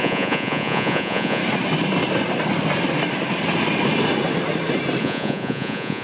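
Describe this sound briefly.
Freight train of gondola wagons and container flat wagons rolling past close by, its wheels clattering steadily over the rail joints.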